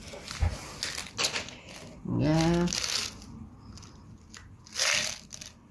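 Crinkling, rustling handling noise with scattered small clicks. A person makes a short hummed 'mm' about halfway through, and a louder rustling rush comes near the end.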